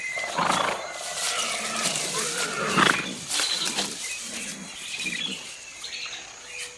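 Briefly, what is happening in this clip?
Horses neighing in alarm, spooked by a tiger close by.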